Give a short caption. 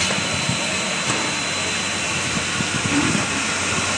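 Steady hiss of steam from the live Santa Fe 2926, a 4-8-4 Northern-type steam locomotive, with a thin high tone held through it.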